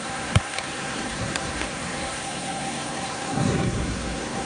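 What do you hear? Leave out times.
Hardinge Conquest T-42 CNC turning center running a cycle: a steady machine hum.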